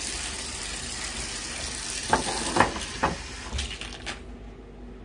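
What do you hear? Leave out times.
Kitchen mixer tap running into a sink while dishes are scrubbed.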